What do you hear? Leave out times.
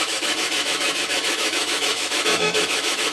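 Ghost-hunting spirit box sweeping through radio frequencies: a loud hiss of static chopped into a fast, even pulse.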